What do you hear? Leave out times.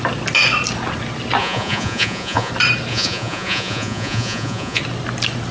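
Cutlery and plates clinking during a meal: scattered sharp clinks.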